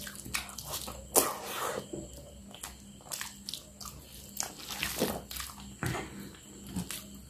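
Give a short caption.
Close-miked eating by hand: rice mixed with watery potato dal worked between the fingers on the plate, and mouthfuls chewed with a quick, irregular run of short wet mouth clicks.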